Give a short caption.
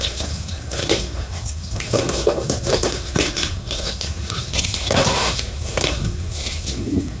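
Gloved hands handling a canvas carry bag and pulling a cardboard hang tag and its string off the bag's handle: soft rustling and crinkling with scattered clicks and snaps.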